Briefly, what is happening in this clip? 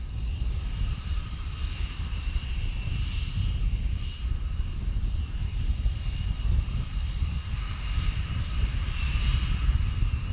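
Four Avco Lycoming ALF 502 turbofans of a BAe 146-100 running as the jet taxis, a steady whine over a deep rumble.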